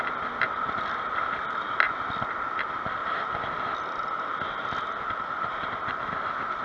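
Spinning reel being cranked while a hooked fish, likely a striped bass, is played on the line: a steady whirr with a few short clicks.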